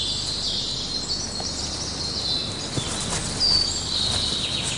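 Several small birds singing at once, with high trills, chirps and short falling whistles overlapping one another.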